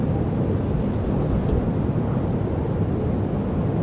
Inverno - Paradela, Salto de Castro Mapa Sonoro do rio Douro Winter soundscape in Paradela, Portugal Douro River Sound Map